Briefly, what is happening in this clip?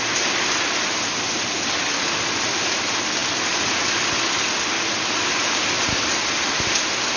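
Heavy rain falling steadily.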